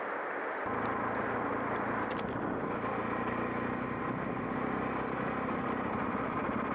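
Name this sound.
motorcycle engine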